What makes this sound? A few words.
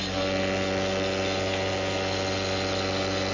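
spindle moulder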